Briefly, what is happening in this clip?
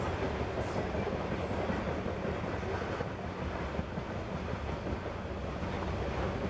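Coal hopper cars of a BNSF freight train rolling past: a steady, low rumble of steel wheels on the rails.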